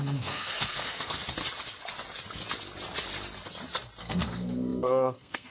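Dense crackling and rustling of water hyacinth leaves and stems as a hooked lembat catfish is hauled out of the weedy pond on a pole rod, with a man's short grunted exclamations at the start and again near the end.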